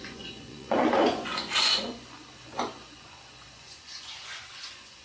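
Kitchen clatter of a glass wine bottle and a metal roasting tin on the worktop: a knock about a second in and a sharp clink just before two seconds, then a few faint taps as vegetables in the tin are handled.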